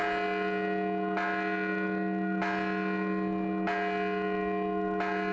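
Large hanging bell struck by its swinging clapper, five strokes about every second and a quarter, each stroke's ring carrying on under the next.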